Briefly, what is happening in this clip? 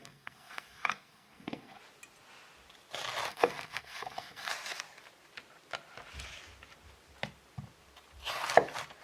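A knife trimming and cutting heads of Belgian endive on a wooden cutting board: scattered sharp taps of the blade on the board, and short crisp cutting sounds as it goes through the leaves.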